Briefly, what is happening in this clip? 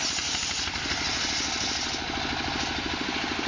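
Small stationary diesel engine running steadily, driving a homemade circular sawmill, with a fast, even putter and a constant hiss above it.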